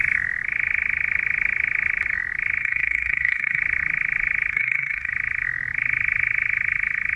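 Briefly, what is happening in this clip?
Male European nightjar churring.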